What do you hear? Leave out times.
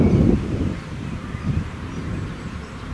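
Outdoor ambience of wind buffeting the microphone in uneven gusts.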